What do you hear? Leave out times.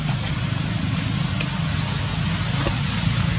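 Steady outdoor background noise: a low rumble with a thin, steady high-pitched hum over it and a few faint clicks.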